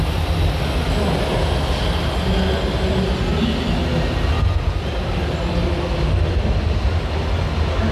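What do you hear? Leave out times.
Steady background noise of a busy exhibition hall: indistinct crowd voices over a constant low hum.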